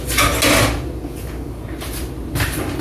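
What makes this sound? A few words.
scrape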